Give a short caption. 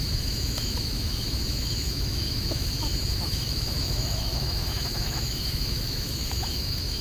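Red junglefowl clucking softly now and then over a steady, high-pitched insect drone.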